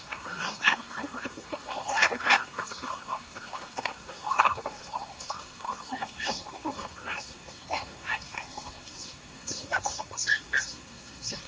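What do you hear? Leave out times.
A flock of chickens and Muscovy ducks, quiet overall, giving scattered soft clucks and short calls mixed with brief high chirps.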